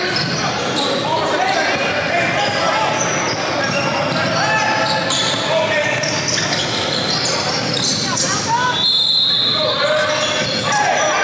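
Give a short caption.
Live sound of an indoor basketball game: a ball bouncing on the hardwood court among the chatter and calls of players and spectators, echoing in a large gym.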